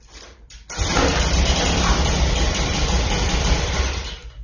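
Stihl BG 65 leaf blower's two-stroke engine catches abruptly about half a second in, runs roughly for about three seconds, then dies away: the blower stalling, the fault its carburetor is being set up to cure.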